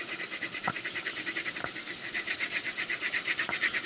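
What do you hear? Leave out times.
Gray colored pencil shading on paper in quick back-and-forth strokes: a steady scratchy rubbing, with a few light clicks now and then.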